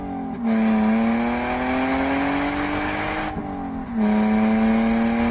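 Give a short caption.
BMW E36 323i straight-six on its stock exhaust, heard from inside the cabin, accelerating hard.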